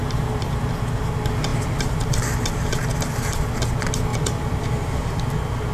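Light clicks and ticks of small metal parts being handled on a Glock G45 MOS pistol slide: optic mounting plate and its little screws, in a quick cluster over about three seconds, over a steady low hum.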